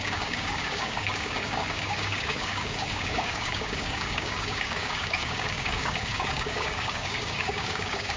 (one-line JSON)
{"title": "Shirokanedai, Minato-ku, Tōkyō-to, Japonia - Rain Drain", "date": "2015-02-15 14:50:00", "description": "Rainwater hitting the drain after an all night's rain.", "latitude": "35.64", "longitude": "139.73", "altitude": "30", "timezone": "Asia/Tokyo"}